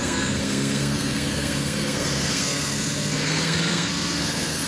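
Diesel engine of a farm-pulling tractor at full load, dragging the weight-transfer sled. A steady, loud engine note whose pitch creeps up slightly partway through, with a thin high whine above it.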